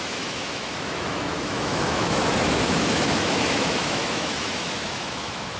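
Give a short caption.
Small waves breaking and washing up a pebble beach.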